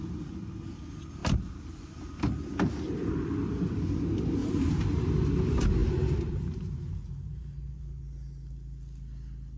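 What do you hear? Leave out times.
Vauxhall Zafira engine idling steadily, heard from beside and around the car.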